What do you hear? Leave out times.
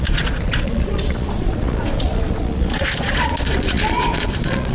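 A cat crunching dry kibble, in bouts of rapid crisp crunches with short pauses between.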